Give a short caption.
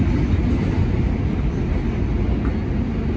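R160 subway train running at speed through a tunnel, heard from inside the car.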